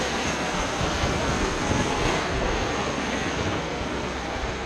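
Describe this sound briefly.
Whitewater rapids rushing steadily around an inflatable raft, an even wash of churning river water.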